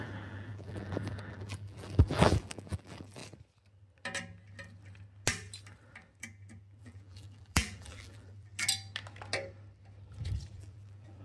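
Side cutters snipping plastic cable ties off exhaust manifold spring clips: scattered sharp clicks and snaps as the ties are cut and handled.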